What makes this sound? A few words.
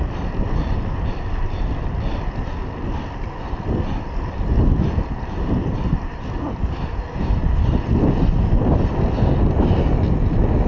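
wind noise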